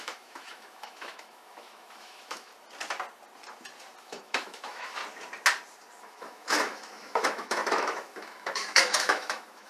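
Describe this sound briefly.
Frozen curly fries being shaken out of a crinkling plastic bag onto a metal baking pan: irregular clicks and rattles.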